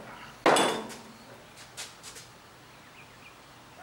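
A single hammer blow on metal parts of a Quaife quick steering rack clamped in a vise, tapping a part down; it is loud with a short ringing tail, followed by a few faint light clinks.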